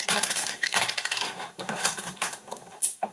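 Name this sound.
coins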